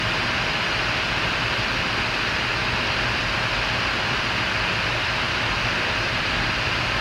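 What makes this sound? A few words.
room tone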